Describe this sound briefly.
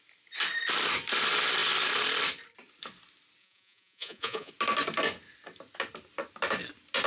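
Hands-on work on a Mazda Miata door.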